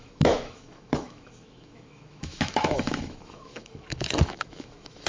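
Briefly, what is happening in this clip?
Handling noise: several sharp knocks and a short rustling clatter as handmade plastic puppets are moved about and bumped on a tiled floor.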